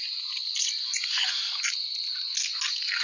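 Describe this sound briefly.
A steady, high-pitched insect chorus runs underneath someone eating at the table. Over it come about a dozen sharp clicks and short crunchy bites, scattered irregularly.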